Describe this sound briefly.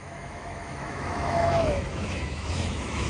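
DSB IC3 diesel multiple unit approaching and running through the station without stopping.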